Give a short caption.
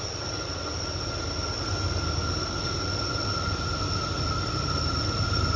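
Norfolk Southern diesel locomotives approaching on a freight train, their low engine rumble growing steadily louder as they near. A steady high-pitched wheel squeal runs over it.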